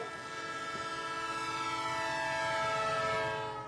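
Train horn sounding one long blast that grows louder and sinks slightly in pitch, stopping just before the end.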